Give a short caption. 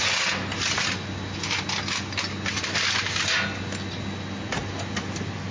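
Aluminium foil meal dishes crinkling and scraping as they are slid into the metal racks of an aircraft galley oven, in two long spells.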